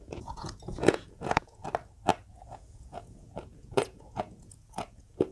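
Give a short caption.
Close-up chewing of dry chalk.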